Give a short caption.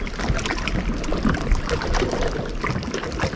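Water lapping against a small boat.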